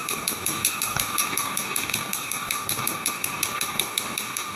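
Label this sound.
toy gears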